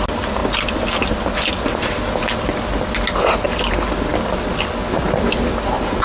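Close-up mouth sounds of a man chewing a mouthful of chicken and rice, with scattered small wet clicks and smacks.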